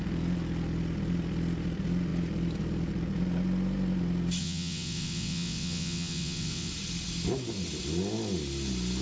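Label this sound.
motorcycle engine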